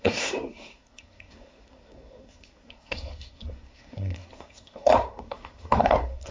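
Close-up eating sounds: soup being sipped and chewed, with small spoon clicks against plastic cups. Two louder slurps come near the end.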